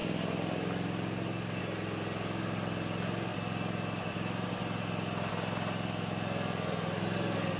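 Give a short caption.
A vehicle engine running steadily.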